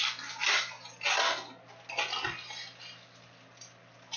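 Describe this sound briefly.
Topps Chrome trading card packs being opened and handled by hand.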